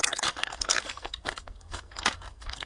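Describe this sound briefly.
Biting, crunching and chewing of a chocolate-coated ice cream bar with nuts in its crisp shell.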